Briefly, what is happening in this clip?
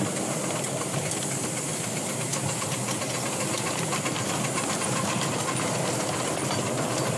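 Miniature steam locomotive running with a steady hiss of steam escaping around its cylinders, with scattered clicks of the wheels on the rails.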